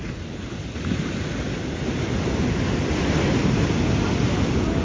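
Ocean surf breaking on a sandy beach, mixed with wind on the microphone; the rushing grows louder about a second in as a wave breaks.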